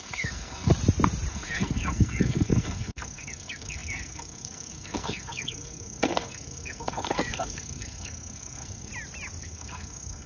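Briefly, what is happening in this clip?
Chickens clucking now and then, over a steady high hiss.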